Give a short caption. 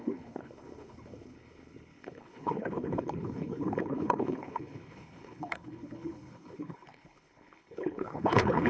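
A diver breathing through a hookah-system regulator underwater.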